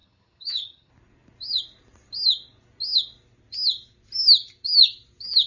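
Baby chick peeping repeatedly: a dozen short high peeps, each rising then falling in pitch, about one every half second, coming a little faster towards the end.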